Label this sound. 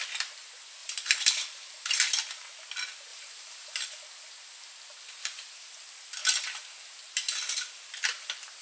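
clatter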